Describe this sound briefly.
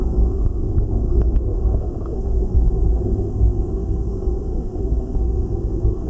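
Mountain stream water heard through a submerged camera: a muffled, steady low rumble and gurgle of flowing water.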